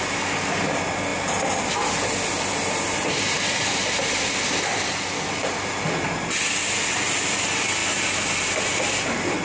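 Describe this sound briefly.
Stainless steel slat-chain bottle conveyor running, a steady mechanical rattle with scattered clicks.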